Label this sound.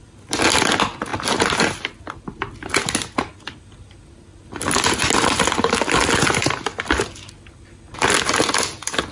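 snack wrapper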